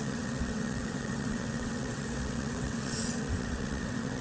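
Steady low mechanical hum with a constant hiss, like a room fan or air conditioner running, with a brief faint rustle about two and a half seconds in.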